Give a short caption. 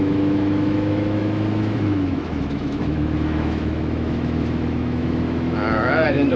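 A 1968 BMW 1600's 1.6-litre four-cylinder engine heard from inside the cabin as the car accelerates through the gears of its four-speed manual.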